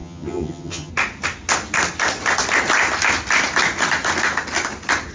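A small audience clapping, the separate claps easy to pick out. The clapping starts about a second in and stops about five seconds in.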